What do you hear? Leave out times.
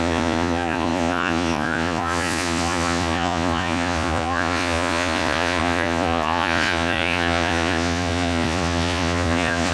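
Dirt-track modified race cars' V8 engines running and revving as the cars circle the oval, heard from the grandstand, with people's voices mixed in.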